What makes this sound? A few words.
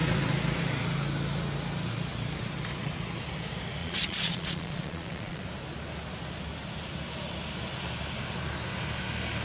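traffic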